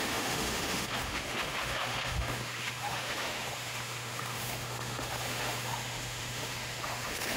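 Small splashes at the surface of a fishpond: a quick cluster of them about half a second in and one more near the end, over a faint trickle of water and a steady low hum.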